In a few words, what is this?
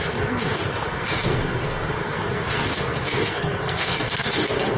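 spray can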